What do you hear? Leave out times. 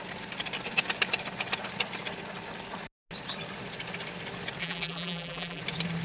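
Chicken pieces frying in a wok.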